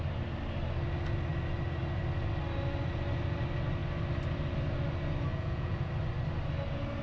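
John Deere 6215R tractor's six-cylinder diesel running steadily under working load, a constant low drone with a few steady tones above it.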